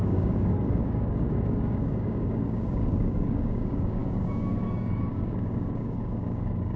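Fishing boat's engine running steadily, a continuous low rumble.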